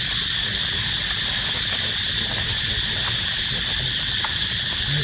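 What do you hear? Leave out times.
Steady chorus of insects, a high, even buzzing hiss that does not let up, over a low rumble.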